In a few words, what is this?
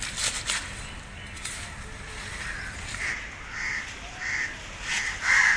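crow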